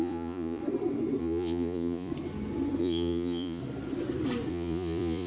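Domestic pigeons cooing steadily, with a couple of faint clicks.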